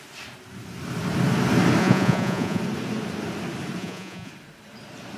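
Sliding chalkboard panels being pushed along their tracks: a rumble that swells about half a second in and fades out about four and a half seconds in.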